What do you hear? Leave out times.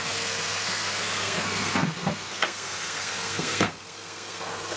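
Numatic tub vacuum cleaner running steadily.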